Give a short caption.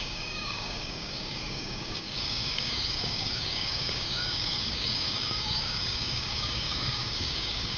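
Forest insects shrilling in a steady high chorus that grows louder in two steps.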